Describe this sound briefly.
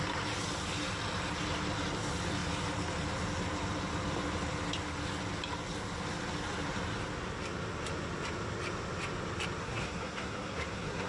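Pork cubes sizzling in a pot as they are stirred, over a steady background hum.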